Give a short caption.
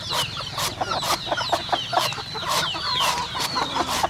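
Chickens clucking with many short, high peeping calls, among a dense run of sharp clicks.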